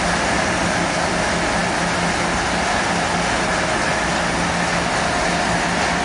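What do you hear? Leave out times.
Tugboat's diesel engines running with a steady, loud drone, heard from on board.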